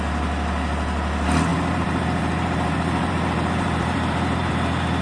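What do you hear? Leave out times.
New Holland 8060 tracked combine harvester's diesel engine running steadily as the machine is driven down off a low-loader trailer.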